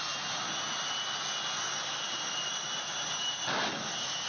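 Jet engine of a jet-powered semi truck running hard, a steady roar of noise with a high whine over it. About three and a half seconds in comes a louder whoosh as flame shoots from the stacks.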